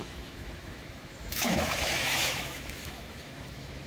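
A single splash in canal water about one and a half seconds in, starting sharply and dying away over about a second.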